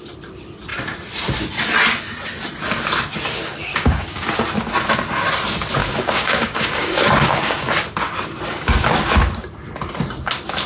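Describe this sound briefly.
Rustling of a kraft-paper-wrapped package and twine being handled on a table, with scattered light knocks as the box is lifted, set down and the twine wound around it.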